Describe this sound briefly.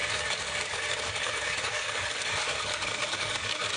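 Snow cone machine running as it shaves ice.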